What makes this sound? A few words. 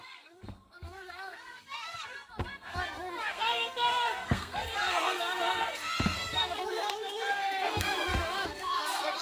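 tyre flipping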